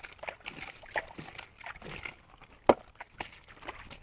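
Water splashed by hand over a plastic toy dump truck, a run of uneven splashes and drips, with one sharp click about three seconds in.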